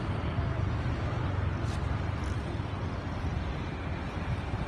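Steady low rumble with an even hiss: outdoor background noise of an open riverside.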